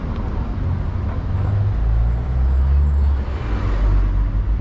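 Busy road traffic passing close, with a vehicle's low engine rumble swelling about two seconds in and easing near the end.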